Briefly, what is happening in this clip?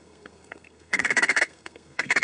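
Hand-blown duck call.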